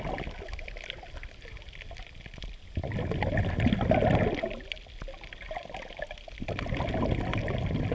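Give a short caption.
Water sloshing and gurgling around a GoPro Hero 3 Black's waterproof housing just below the surface.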